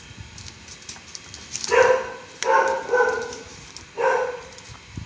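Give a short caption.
Excited Siberian husky giving short, pitched barks in bursts.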